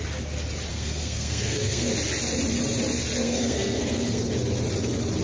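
Water from a hose spraying and splashing against a fire engine's side locker and pouring onto wet concrete, a steady hiss that grows louder about one and a half seconds in, with a low steady motor hum underneath.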